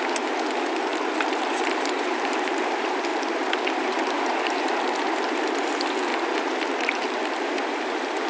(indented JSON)
{
  "title": "Greencastle Pier Rd, Kilkeel, Newry, UK - Kelp & Arctic Terns",
  "date": "2021-06-07 15:25:00",
  "description": "Recorded with a stereo pair of DPA 4060s and a Sound Devices MixPre with the tide coming in over a bed of kelp.",
  "latitude": "54.04",
  "longitude": "-6.11",
  "timezone": "Europe/London"
}